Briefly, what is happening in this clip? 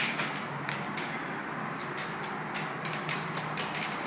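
Hooded crow's claws clicking and tapping irregularly on a tiled floor as it walks and hops.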